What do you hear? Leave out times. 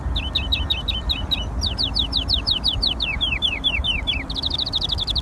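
A caged European greenfinch singing long runs of fast trills, the phrases shifting in pitch and broken by short pauses, over a low wind rumble.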